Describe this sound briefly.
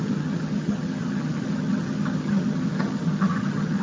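Automatic welding line for refrigeration compressor shells running: a steady mechanical drone with a low hum, and a scatter of faint clicks and crackles.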